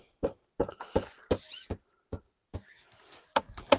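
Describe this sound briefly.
Light, irregular knocks and clicks, a dozen or so short ones, from a square wooden post being worked over by hand in its dug hole.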